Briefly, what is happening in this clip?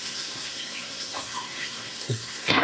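Food sizzling in a frying pan on a gas stove.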